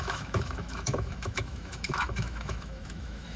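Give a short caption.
Inside a car waiting at a standstill.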